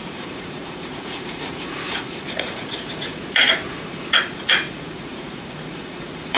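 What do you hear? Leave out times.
Kitchen knife cutting through a grilled potato-and-cheese patty, the blade scraping against a ceramic plate in several short strokes.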